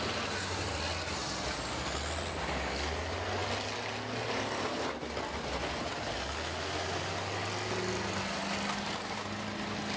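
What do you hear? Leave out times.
Big school-bus engines revving up and falling back again and again, over a loud, steady din.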